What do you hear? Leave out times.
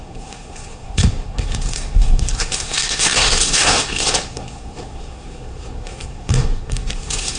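Foil trading-card packs being torn open and crinkled by hand, in several separate rips.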